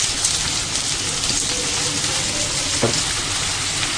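Chopped onions sizzling in hot oil in a nonstick kadhai, a steady crackling hiss, with a spatula knocking against the pan a couple of times as they are stirred.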